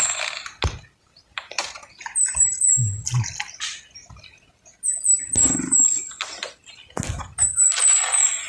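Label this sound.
bird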